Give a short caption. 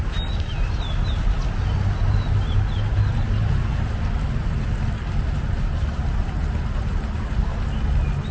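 Steady low rumble of city traffic, with a few short bird chirps now and then.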